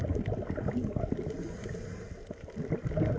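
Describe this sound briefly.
Scuba regulator exhaust bubbles heard underwater.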